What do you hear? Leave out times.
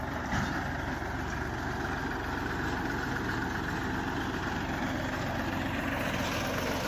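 Tractor engine running steadily as it pulls a three-row sugarcane cutter planter, mixed with the planter's cutting and feeding mechanism clattering.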